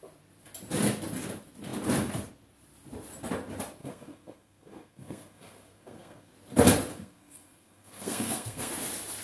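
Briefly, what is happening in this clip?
Groceries being lifted out of plastic delivery crates: scattered knocks and rustles of items, bags and crates being handled.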